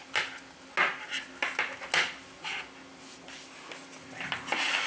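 Handling of small tools and parts during an iPhone disassembly: a run of about five sharp clicks and taps in the first two seconds, then about a second of scraping and rustling near the end, over a faint steady hum.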